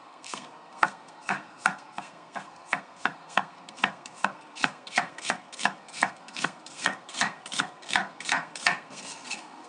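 Chef's knife slicing green onion and then onion on a wooden cutting board: a steady run of knocks as the blade meets the board, about two to three a second. The knocks quicken slightly and stop near the end.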